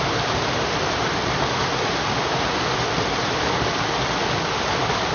茅埔坑溪, 南投縣埔里鎮桃米里 - sound of water streams
sound of water streams, In Wetland Park
Zoom H2n MS+XY
Puli Township, 桃米巷11-3號, 11 August, 06:49